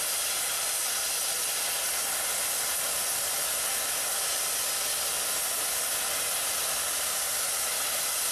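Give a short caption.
Nickel Plate Road 765, a Lima-built 2-8-4 Berkshire steam locomotive, standing with steam venting from the top of its boiler.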